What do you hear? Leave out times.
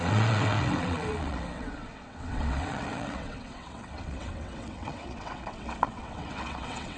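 A car's engine running and accelerating.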